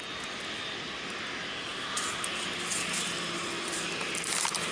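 Boeing 737-700's CFM56 turbofan engines running as the jet rolls along the runway, a steady jet rush with a faint hum that grows gradually louder. A few short clicks come in the second half.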